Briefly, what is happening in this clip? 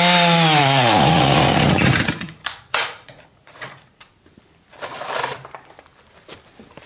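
Stihl MS 461 two-stroke chainsaw running at full throttle.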